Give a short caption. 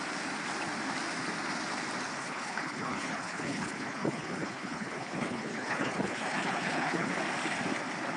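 Cat 325 and Cat 345 hydraulic excavators working rock next to a tracked mobile crusher: a steady blend of diesel engines and crusher running, with a few sharp knocks of rock striking rock.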